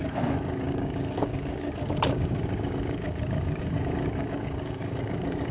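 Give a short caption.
Boat engine idling steadily, with wind rumbling across the microphone.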